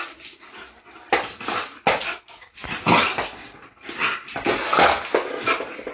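A puppy playing, making short vocal sounds in irregular bursts, the loudest about four and a half seconds in, with sharp clicks of claws and the toy on the tiled floor.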